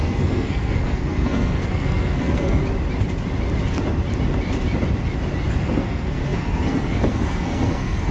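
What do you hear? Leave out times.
Keikyu New 1000 series electric train with a Mitsubishi IGBT-VVVF inverter, running at speed: a steady, loud rumble of wheels on rail with clickety-clack.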